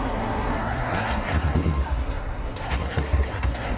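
Steady freeway traffic and road noise, a heavy low rumble with no clear engine note, with short hissy crackles about a second in and again near the end.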